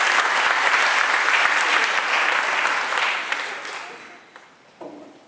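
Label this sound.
audience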